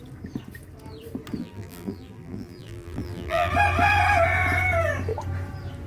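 A rooster crows once, about three seconds in: a loud call of nearly two seconds that drops in pitch at its end. Around it, short high chirps repeat about twice a second, along with small clicks and splashes from the turtles feeding in the water.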